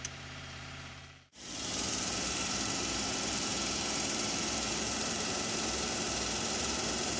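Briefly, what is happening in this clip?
Chevrolet L5P 6.6-litre Duramax V8 turbo-diesel running at raised idle during a forced DPF regeneration, a sound the owner calls brutal.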